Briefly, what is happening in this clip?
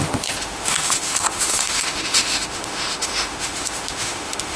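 Origami paper folded and creased by hand: irregular crisp clicks and snaps as the folds are pressed flat, with short stretches of paper rustling.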